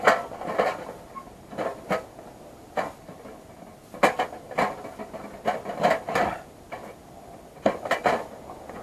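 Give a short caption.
Panels of a Tentipi Hekla 7 folding steel firebox clanking and scraping against each other as they are folded flat and set back up by hand, with irregular sharp metal knocks and stretches of sliding and rubbing between them.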